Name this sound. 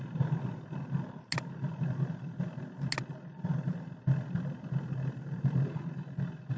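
mouse click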